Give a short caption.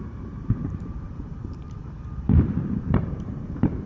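Fireworks going off: a string of about seven sharp bangs.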